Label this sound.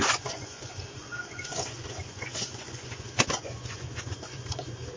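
dish washing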